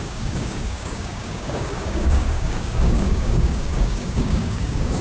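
Steady rain falling, with a low rumble of thunder building from about two seconds in.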